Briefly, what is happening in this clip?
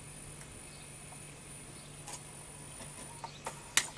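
Outdoor background noise with a steady hiss and insects faintly buzzing.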